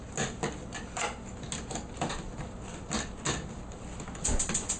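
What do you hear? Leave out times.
Hard plastic toy parts clicking and clacking irregularly as Power Rangers Samurai Disc Cycle toys are pulled off and snapped onto a Megazord action figure, over a faint steady low hum.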